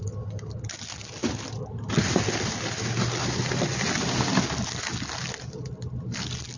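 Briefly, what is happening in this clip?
Plastic trash bags rustling and crinkling as a hand rummages through them. The rustling comes in stretches with short pauses between.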